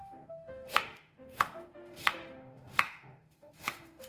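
Chef's knife chopping halved Korean green onion (daepa) stalks against a wooden cutting board, five crisp strokes spaced a little under a second apart.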